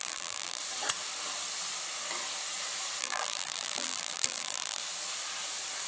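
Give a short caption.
Diced eggplant, onion and tomato sizzling steadily in hot oil in a pressure cooker while a metal ladle stirs them.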